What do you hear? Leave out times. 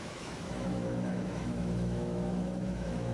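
Hwacheon D2-5AX 5-axis machining center roughing titanium alloy (Ti-6Al-4V) with a 33 mm milling cutter at 600 rpm under flood coolant. A steady, pitched cutting hum runs over the hiss of the coolant spray.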